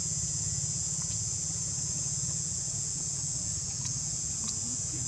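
A steady, unbroken high-pitched chorus of insects, with a steady low hum underneath.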